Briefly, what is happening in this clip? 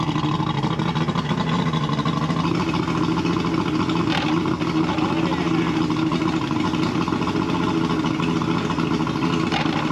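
Yamaha outboard motor running steadily on its first run after sitting 18 years, fed water through flush muffs.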